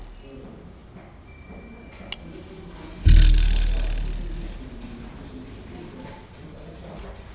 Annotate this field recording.
20.11.2008 12:20 kleine teezange mit erstaunlichem bass im nahfeld /, little tea nipper, great bass in nearfild listening